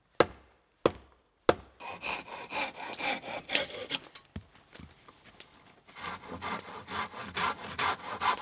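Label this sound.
hand saw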